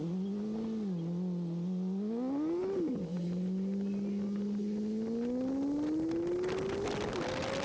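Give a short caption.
Honda Civic Si engine accelerating through the gears.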